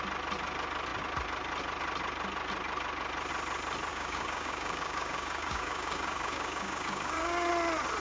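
Tractor diesel engine running steadily at idle with a knocking clatter. Near the end a short tone rises and falls.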